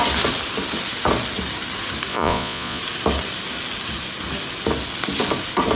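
Chopped onions and turmeric frying in oil in a stainless steel pan, a steady sizzle, with a wooden spatula stirring and scraping the pan about once a second.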